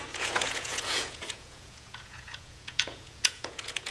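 Cables and plastic connectors being handled among foam and cardboard packing: a rustle of cords for about a second and a half, then a few sharp clicks near the end.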